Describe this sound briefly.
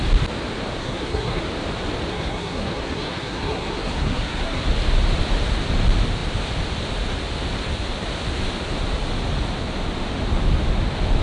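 Ocean waves breaking and rushing in whitewater, with wind buffeting the microphone in low rumbles.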